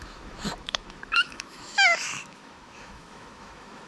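A six-month-old baby's two short, high-pitched squeals, the first about a second in and the louder second one about two seconds in, falling in pitch.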